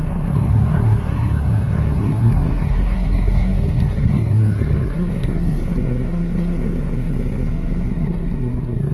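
Small outboard motor pushing a J/24 sailboat at low speed, a steady low drone with a few light ticks over it. It cuts off abruptly shortly before the end, giving way to wind and waves.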